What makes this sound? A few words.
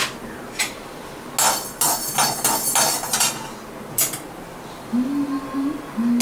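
spatula in pan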